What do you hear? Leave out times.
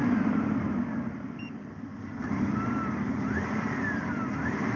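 Truck engine being revved up and down under the hood, with a high alternator whine that rises and falls with the revs. The mechanic calls it the whistle of the alternator charging and suspects its diodes have failed.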